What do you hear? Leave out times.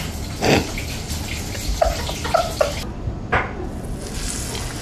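Hot oil sizzling in a frying pan as battered whiting fillets are laid in, a steady hiss.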